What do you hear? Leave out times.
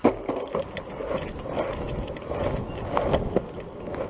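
Longboard wheels rolling over a pavement.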